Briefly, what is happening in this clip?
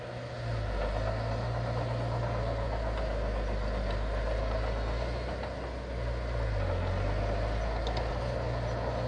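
Heavy earthmoving machine's diesel engine running with a low rumble.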